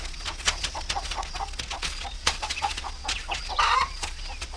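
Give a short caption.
Farmyard hens clucking in short, irregular clucks.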